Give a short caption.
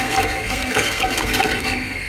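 A whisk stirring orange juice, sugar and cornstarch in a pot: the liquid sloshes, with many quick light taps of the whisk against the pot.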